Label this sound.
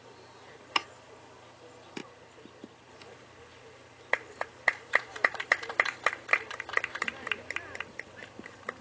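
applause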